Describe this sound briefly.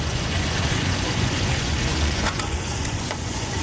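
Hot oil sizzling in a wok while a steel spatula stirs and scrapes the pan, with a few sharp scrapes or taps of the spatula against the metal. A low steady rumble runs underneath.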